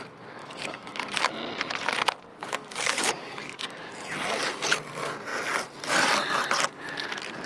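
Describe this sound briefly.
Blue painter's masking tape being peeled off a truck's freshly Plasti Dipped bumper and grill, in repeated ripping, scraping pulls with crinkling as the tape comes away.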